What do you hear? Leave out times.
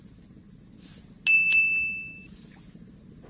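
Crickets and other insects chirping in a steady, high, continuous trill over a low hum, with scattered soft knocks.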